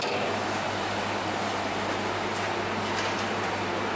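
A metal clank, twice in quick succession at the start, from the steel cage gate of a hydraulic staff lift being handled, then the steady hum of the cold wine cellar's air conditioning.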